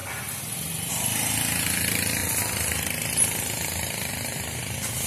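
A small motorcycle engine running steadily at low speed, a low hum that grows louder about half a second in.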